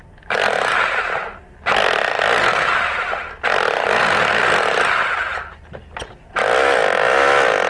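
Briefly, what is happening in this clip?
Power demolition hammer with a pointed chisel bit breaking up a tiled concrete floor.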